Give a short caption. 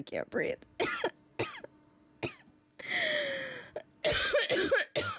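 A woman laughing hard in short, broken bursts with swooping pitch, coughing as she laughs.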